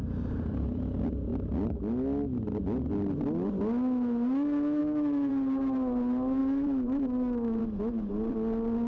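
Sport motorcycle engine accelerating hard, heard from the rider's seat: the revs climb and drop in quick sweeps through the gear changes about two to three and a half seconds in, then hold high and nearly steady with a slight waver.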